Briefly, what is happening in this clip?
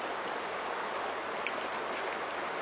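Shallow mountain creek rushing steadily over rocks.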